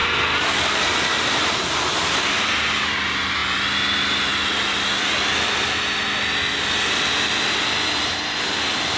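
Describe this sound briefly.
2022 Ford Super Duty dually truck's engine held at high revs in a burnout, wheels spinning, while nitrous hisses from a bottle into its open intake.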